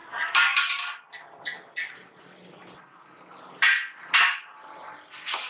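Irregular sharp knocks and clanks of thin galvanized sheet metal as a gas water heater's central flue pipe is pushed and worked into the top of the tank shell, with a brief metallic ring after the louder knocks.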